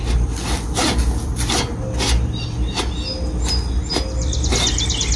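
Outdoor background with birds chirping and scattered light clicks; about four seconds in, a bird breaks into a rapid high trill of about ten notes a second.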